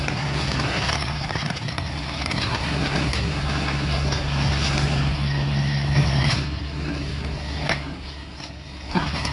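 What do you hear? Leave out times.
Hitachi Zaxis 250LC-6 excavator's diesel engine running with a steady low hum, while loaded material crunches and clatters with many sharp cracks.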